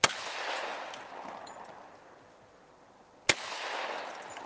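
Two gunshots from a 10mm firearm loaded with Buffalo Bore Dangerous Game rounds, about three seconds apart. Each shot echoes and dies away over a second or two.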